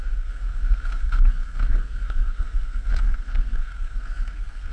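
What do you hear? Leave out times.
Dog sled running over packed snow: the runners hiss and scrape steadily under a low rumble of wind and vibration on the camera, with a few sharp knocks as the sled rides over bumps.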